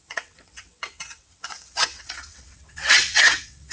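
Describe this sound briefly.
Irregular small clicks and metallic clinks as a metal kettle and a steel grill grate are handled and set over a wood fire in a pit.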